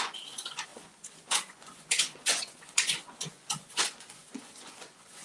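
Paintbrush dabbing and stroking top coat over decoupage paper on a flowerpot, with the paper rustling: a series of short, irregular scratchy strokes.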